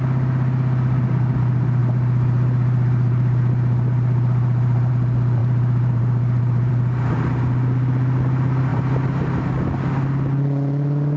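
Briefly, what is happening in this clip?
A 2012 Dodge Challenger SRT8's 6.4-litre 392 HEMI V8, with its exhaust resonators deleted, idles steadily just after starting.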